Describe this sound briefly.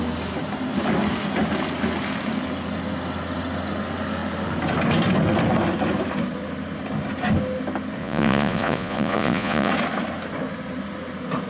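Komatsu PC200-6 excavator's diesel engine running steadily.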